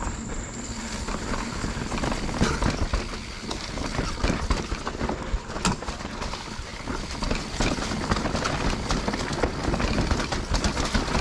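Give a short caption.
Mountain bike riding down a rocky dirt trail: continuous rolling noise of the tyres over stones and roots, with the chain and frame rattling.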